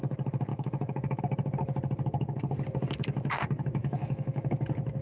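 A fishing boat's engine running steadily with a rapid, even thudding beat. One short sharp clack about three and a half seconds in.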